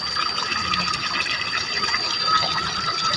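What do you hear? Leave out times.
Steady trickle of shallow muddy water.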